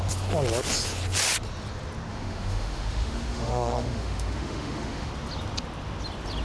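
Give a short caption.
City street traffic: a steady low rumble of passing vehicles.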